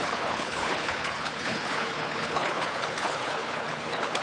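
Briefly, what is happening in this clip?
Caterpillar 340F high-reach demolition excavator running under load as its demolition jaw tears and crushes steel roof structure, with scraping, clanking and crashes of falling metal debris.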